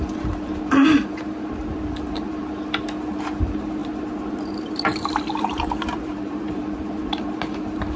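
A screw cap twisted off a plastic soft-drink bottle with one short, loud hiss about half a second in, then the drink poured into a ceramic cup, splashing and crackling about four and a half seconds in.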